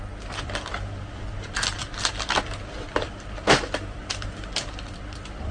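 Crinkling and clicking of a chocolate-coated polvoron's wrapper being handled and unwrapped: a string of small, irregular crackles.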